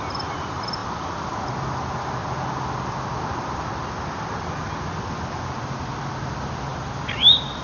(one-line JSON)
{"title": "Markey Township, MI, USA - Houghton Lake Field Crickets", "date": "2014-07-18 17:05:00", "description": "Hot summer afternoon beside on a country road near Houghton Lake, Michigan. A few variety of what I call field crickets arise from the surrounding fields, joining a couple of singing birds further into the woods. A tiny bit of road noise from about 3/4 of a mile away, otherwise calm day and little interference. Just one take from a Tascam Dr-07, only edits are fade in/out and gain increase.", "latitude": "44.40", "longitude": "-84.72", "altitude": "350", "timezone": "America/Detroit"}